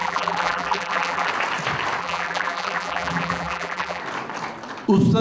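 Audience applauding, a dense patter of many hands clapping that thins out toward the end. A man's voice comes in about five seconds in.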